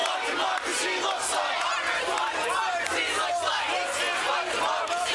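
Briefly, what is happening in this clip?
A large crowd of protesters shouting and chanting together, many voices at once.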